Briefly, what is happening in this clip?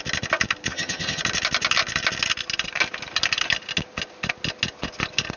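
Ratchet wrench clicking in fast runs as rusty screws on a Briggs & Stratton mower engine's recoil starter cover are undone.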